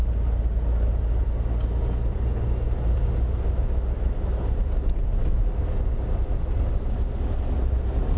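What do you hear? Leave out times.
Steady low rumble of a car's engine and tyres, heard from inside the cabin while it drives slowly along a street.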